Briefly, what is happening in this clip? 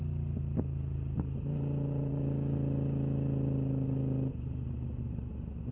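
Motorcycle engine running at steady road revs, its note slowly rising and falling.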